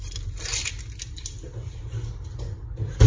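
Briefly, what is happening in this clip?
Small candy wrappers being torn and peeled open by hand, with irregular crinkling and crackling of the wrapper.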